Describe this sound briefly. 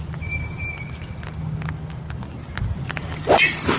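A driver striking a golf ball off the tee.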